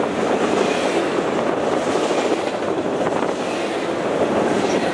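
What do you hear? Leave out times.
Double-stack intermodal freight train rolling past at close range: the steady noise of its wheels on the rails and its container cars going by.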